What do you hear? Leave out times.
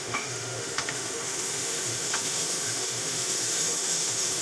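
Sliced mushrooms sizzling in hot oil in a wok.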